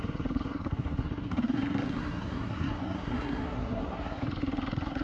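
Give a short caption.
Enduro motorcycle engine heard up close from the bike itself, running continuously under load with its pitch shifting as the throttle opens and eases.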